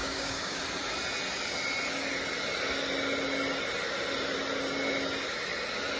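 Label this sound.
hair dryer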